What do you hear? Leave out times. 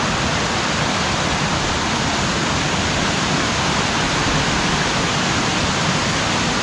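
Small woodland waterfall cascading over rock ledges.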